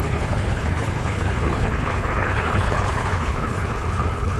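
Motorcycle engine idling steadily while the bike stands still.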